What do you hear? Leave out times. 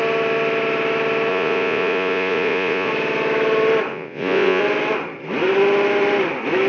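A 47cc Chuanqi V12 model engine runs steadily.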